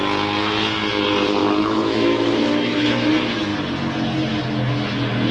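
Speedway motorcycle's 500 cc methanol-burning engine running hard, its note rising and falling as the throttle is worked through a slide in the turn and out onto the straight.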